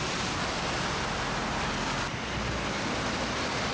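Steady, even rushing noise of outdoor ambience with no distinct events, shifting slightly about two seconds in at a change of shot.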